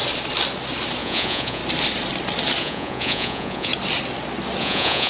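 Rough, irregular rustling and scraping noise that surges in short bursts every fraction of a second.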